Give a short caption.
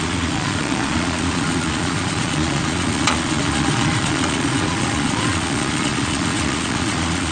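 Steady background hum and hiss, with a few sharp clicks and a short run of light ticks as small plastic phone parts are handled on a workbench.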